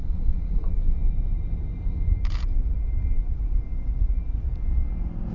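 Camera shutter clicking twice, once at the start and again about two and a half seconds later, over a steady low rumble.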